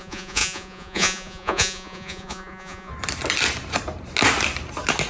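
Vinyl wrap film being worked onto a car roof: irregular sharp clicks and short scrapes, loudest about four seconds in.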